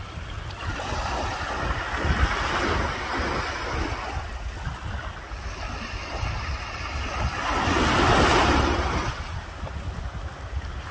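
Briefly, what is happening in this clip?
Small sea waves washing and lapping.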